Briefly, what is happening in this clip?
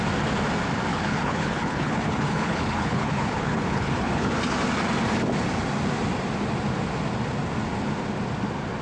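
Car driving at highway speed, heard from inside the cabin: steady tyre-on-road rumble and engine drone.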